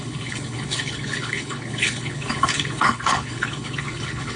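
Chicken eggs being cracked against the rim of a stainless steel frying pan: two sharp taps about three seconds in, with a few lighter taps before. Light sizzling of eggs frying in hot oil runs underneath.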